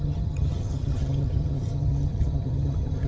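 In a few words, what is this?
car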